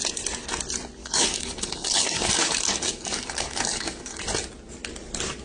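Foil wrapper of a Bowman Baseball hobby pack being torn open and crinkled: a dense crackle with the loudest rips a second and a half to two and a half seconds in, dying away near the end.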